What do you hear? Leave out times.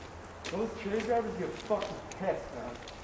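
Indistinct voices talking on and off, among short hisses of aerosol spray paint cans and scuffing sounds.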